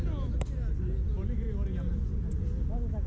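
People talking over a steady low rumble, with one sharp knock about half a second in.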